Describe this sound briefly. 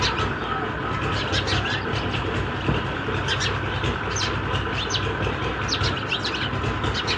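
Chickens in a yard: many short, high chirps at irregular intervals, with an occasional brief lower call, over a steady low background hum.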